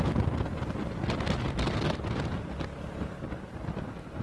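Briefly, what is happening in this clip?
Wind buffeting the microphone of a phone carried on a moving motorcycle, a loud, steady rushing rumble with motorcycle engine and road noise underneath.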